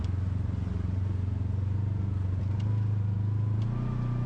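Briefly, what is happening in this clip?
Kawasaki KRX 1000 side-by-side's parallel-twin engine running steadily as the machine crawls along a rough dirt trail, with a faint whine over a low drone.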